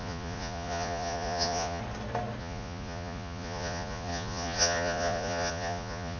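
Whey trickling and dripping into a stainless steel colander as a cheesecloth bundle of cottage cheese curds is squeezed by hand: a thin patter with small ticks, over a faint hum that comes and goes.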